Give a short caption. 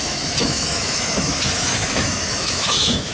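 GWR 28xx class 2-8-0 steam locomotive 2807 pulling away.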